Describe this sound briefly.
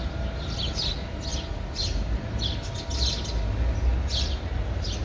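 Birds chirping steadily over a low wind rumble on the microphone.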